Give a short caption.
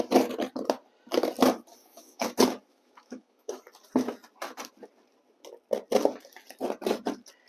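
Cardboard box and brown paper wrapping being handled, torn and crumpled by hand, in irregular bursts of rustling and crackling with short pauses between them.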